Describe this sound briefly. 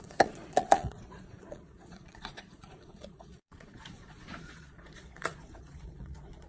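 Golden retrievers gnawing and chewing produce, starting with sugarcane stalks: irregular crunching, cracking and tearing as they bite and pull at it.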